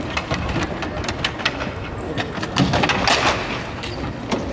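Street hockey sticks clacking and knocking against the asphalt, each other and the plastic ball, in a string of sharp irregular knocks, with a louder cluster about two and a half to three and a half seconds in.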